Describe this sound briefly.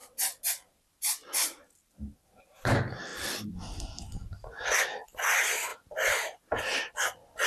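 Hand work on paper at a table.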